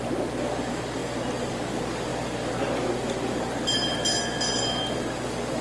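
Steady outdoor background noise, a low even rumble and murmur, with a brief high whistle-like tone at a steady pitch about four seconds in that lasts a little over a second.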